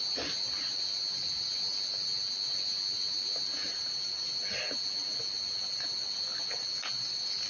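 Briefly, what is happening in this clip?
Crickets chirping in a steady high trill, with scattered short clicks and smacks from rice being mixed and eaten by hand from a steel bowl.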